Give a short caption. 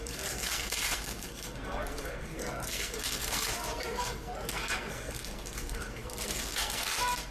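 Foil trading-card pack wrappers crinkling and cards being handled and flicked through by hand: an irregular string of short crackles and rustles.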